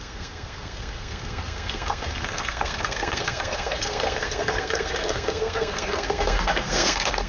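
A small stream trickling and splashing steadily, gradually getting louder, with a brief hiss about six and a half seconds in.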